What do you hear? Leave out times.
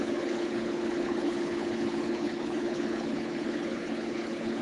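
Steady hum of running machinery with one strong constant tone and a few weaker ones.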